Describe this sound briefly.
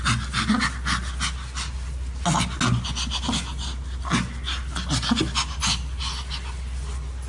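Young chimpanzee's breathy play-panting laughter, in quick irregular bursts, as it is tickled, over a steady low hum.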